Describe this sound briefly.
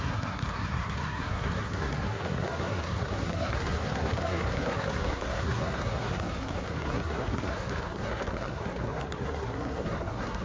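Wind rushing and buffeting over the microphone of a Kawasaki Ninja 600 sport bike at highway speed, with the engine running underneath.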